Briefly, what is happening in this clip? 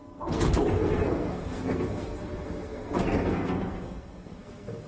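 1980 Schmidt-Medebach lift at a stop: a steady hum cuts off.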